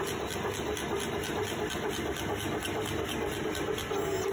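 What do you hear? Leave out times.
Stepper motors of a mini 3040 CO2 laser engraver driving the laser head back and forth on a raster fill-engraving pass.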